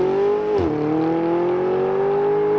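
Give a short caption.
Ferrari F12 N-Largo's V12 accelerating hard away, its note climbing through the gears with quick upshifts. More performance cars follow, each accelerating off in turn with rising engine notes broken by gear changes.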